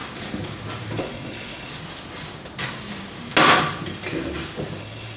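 Omelette frying in a pan on the stove, with faint sizzling and small scrapes and clicks of a utensil against the pan. About three and a half seconds in there is one loud, sharp clank of metal cookware that rings briefly.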